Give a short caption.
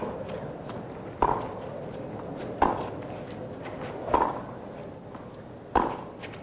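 Tennis ball struck back and forth with rackets in a baseline rally.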